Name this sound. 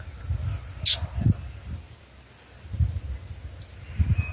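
insect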